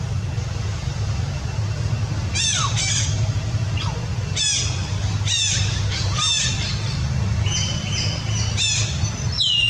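Infant long-tailed macaque giving about nine short, high-pitched calls, each sliding down in pitch, starting about two and a half seconds in and coming faster near the end, over a steady low rumble.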